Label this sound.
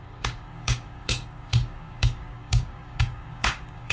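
hand clap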